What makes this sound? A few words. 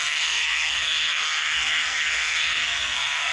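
hair trimmer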